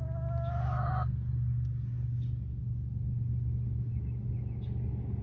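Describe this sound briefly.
Young hen calling.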